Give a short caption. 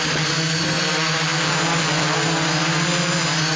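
iDEAFLY IFLY4S quadcopter's electric motors and propellers running: a steady buzzing whir whose pitch wavers slightly.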